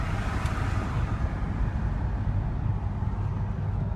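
Steady engine and road noise inside the cabin of a Mercedes-Benz SL on the move, a low even rumble with a soft hiss above it.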